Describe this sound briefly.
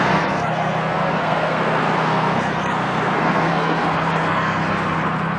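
Road traffic on a multi-lane street: cars passing close by one after another, each a swell and fade of tyre and engine noise.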